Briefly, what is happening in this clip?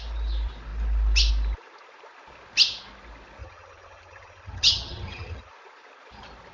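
Female ultramarine grosbeak (azulão) calling over and over.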